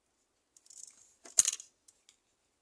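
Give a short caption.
Soft, high-pitched rustling of fingers working small pieces of black modelling clay on a board.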